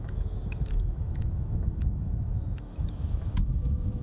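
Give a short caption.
Wind buffeting the microphone in a loud, uneven low rumble, with scattered light clicks of footsteps.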